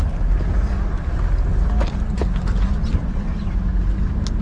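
Steady low rumble of wind on the microphone over outdoor market background, broken by a few sharp clicks and knocks as the Mercedes-Benz Vito van's door is handled and opened, the clearest two about two seconds in.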